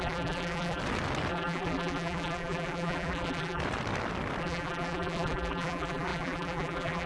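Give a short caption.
Steady wind rushing over the microphone of a motorcycle at road speed. Beneath it the 1992 Kawasaki Zephyr 550's air-cooled inline-four engine and tyre noise run evenly, with no gear changes or revving.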